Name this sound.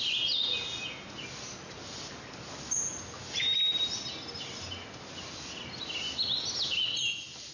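bird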